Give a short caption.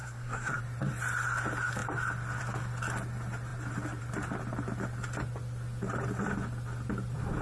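Cardboard shipping case being opened and its sealed hobby boxes handled: scattered scrapes, rustles and knocks of cardboard against cardboard and the table.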